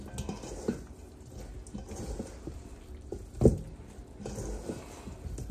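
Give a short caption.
Hands kneading raw chicken pieces in a wet jerk seasoning paste in a stainless steel bowl: moist squishing, with irregular small knocks of hand and chicken against the metal bowl.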